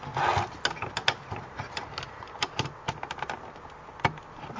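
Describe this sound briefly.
Irregular sharp clicks, taps and light scrapes of metal and plastic as the small loose steel covers and plastic case of a Japanese police stop meter are pushed and prodded by hand and with a steel rule.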